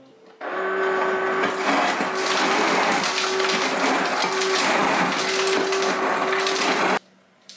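Whirlpool WRS588FIHZ side-by-side refrigerator's door dispenser making crushed ice: a steady motor hum under the clatter of crushed ice pouring into a cup. It starts about half a second in and cuts off suddenly near the end.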